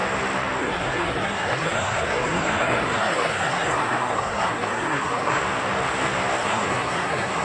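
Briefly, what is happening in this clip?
C-130H Hercules' four Allison T56 turboprop engines running steadily on the ground, a continuous propeller drone with several steady low tones and a thin high whine.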